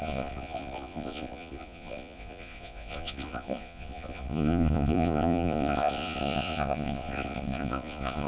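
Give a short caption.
Scuba regulator breathing heard underwater.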